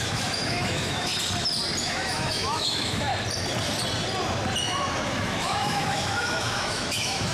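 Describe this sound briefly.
The din of a basketball game in a large echoing gym: many indistinct voices from players and spectators, a ball being dribbled on the hardwood, and short sneaker squeaks on the floor.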